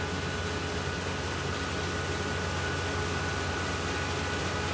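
Kubota ER448 four-row, 48-horsepower combine harvester running steadily under load while reaping rice: a constant low engine drone with a thin steady high whine and an even rush of machinery noise over it.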